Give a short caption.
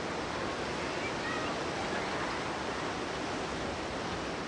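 Ocean surf washing onto a sandy beach: a steady, even rush of breaking waves with no distinct crashes standing out.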